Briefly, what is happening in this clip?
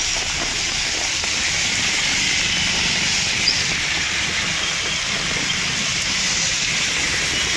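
Steady rain and water noise on a flooded street.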